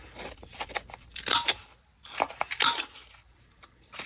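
Handheld corner rounder punch cutting two corners off a layered paper card: two sharp crunching snaps about a second and a half apart, each with a brief metallic ring, with paper rustling between.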